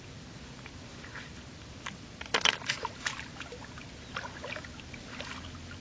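Hands groping and splashing in shallow muddy floodwater among grass: faint, irregular small splashes and drips, with a brief cluster of louder splashes about two and a half seconds in.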